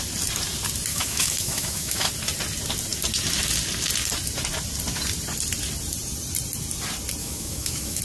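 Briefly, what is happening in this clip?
Food frying on a camp griddle: a steady sizzle with scattered crackles and pops of hot fat.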